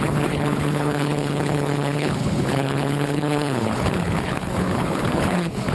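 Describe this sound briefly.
DJI Phantom 1 quadcopter's electric motors and propellers whirring, heard through the GoPro mounted on the drone.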